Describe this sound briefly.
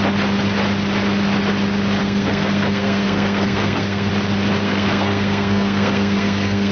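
Steady low hum with hiss and crackle from an old optical film soundtrack.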